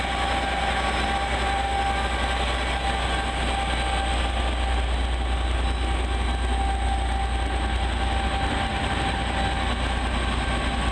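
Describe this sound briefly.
Class 57 diesel-electric locomotive's engine working as it pulls a train away.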